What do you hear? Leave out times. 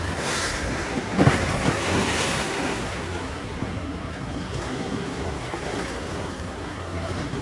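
Lake Erie waves washing and splashing against a concrete breakwall, in a steady wash of surf noise.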